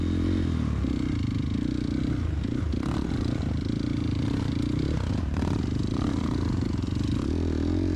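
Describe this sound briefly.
Off-road motorcycle engine running under changing throttle, its pitch rising and falling, with scattered knocks and rattles from riding over rough, dry-mud ground.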